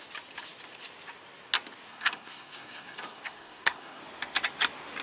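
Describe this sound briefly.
Socket ratchet clicking in short irregular runs while a wheel lug nut is worked loose.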